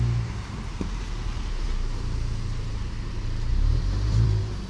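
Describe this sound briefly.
Low, steady rumble of an idling vehicle engine, swelling a little several times.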